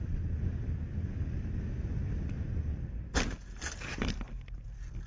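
Low steady rumble of a car in slow traffic. About three and a half seconds in there is a sudden loud bang, followed by a quick burst of sharp knocks and rattles as the camera is jolted about.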